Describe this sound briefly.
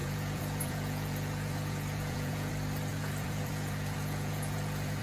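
Aquarium air pump running: a steady low electric hum, with faint bubbling of water from the aerated tank.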